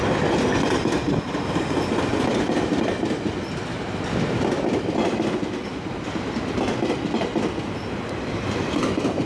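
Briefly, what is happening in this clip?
GO Transit diesel commuter train passing close by. A steady engine drone comes first.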